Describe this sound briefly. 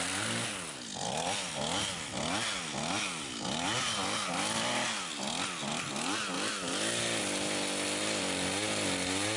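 Two-stroke chainsaw running.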